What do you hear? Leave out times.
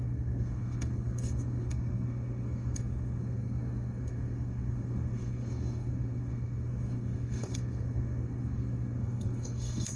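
Scattered soft rustles and light clicks of paper leaf stickers being handled and pressed onto a journal card, over a steady low hum.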